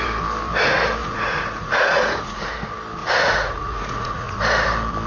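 A man gasping for breath in pain: four strained breaths, about one every second and a quarter.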